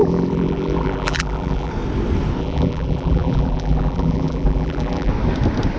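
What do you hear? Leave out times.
Steady rumble of wind on a bicycle rider's action-camera microphone, mixed with city road traffic, as the bike rides along.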